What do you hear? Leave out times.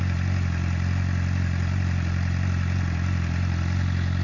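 Suzuki GSX-R sportbike's inline-four engine idling steadily through its stock exhaust.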